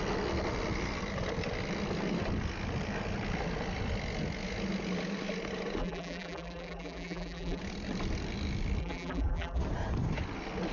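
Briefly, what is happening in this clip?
Mountain bike riding dry dirt singletrack: wind noise on the handlebar camera's microphone over knobby tyres rolling on dirt and the bike rattling, with a few sharp clacks over bumps.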